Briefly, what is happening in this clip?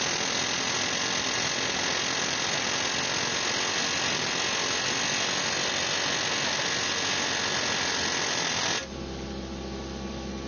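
Pneumatic air hammer running continuously against the hydraulic puller's socket, driving at a rust-seized rear axle stub to free it from the wheel hub.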